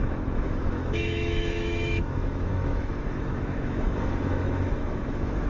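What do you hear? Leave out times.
Steady motorcycle engine and road noise while riding.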